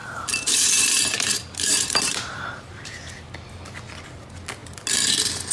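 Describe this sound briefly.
Loose plastic Lego pieces clattering and clinking against a ceramic bowl as a hand rummages through them, in repeated bursts.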